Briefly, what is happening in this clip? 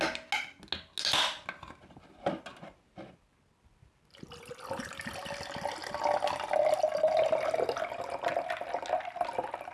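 Two aluminium drink cans being opened by their pull-tabs.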